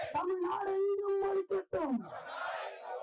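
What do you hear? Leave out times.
Protest slogan-chanting.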